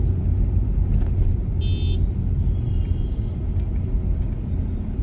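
Steady low rumble of a car's engine and tyres, heard from inside the cabin while driving on a city street. A brief high-pitched tone sounds about one and a half seconds in.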